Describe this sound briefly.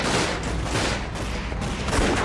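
Sustained gunfire in a film gunfight: many shots overlapping in rapid volleys.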